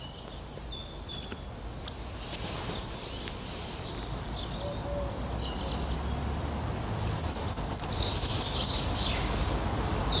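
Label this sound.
songbird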